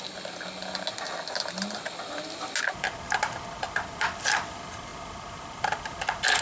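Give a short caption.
Scattered small clicks and taps of a Sony Cyber-shot DSC-S650 compact camera being handled as batteries go in and the battery door is shut.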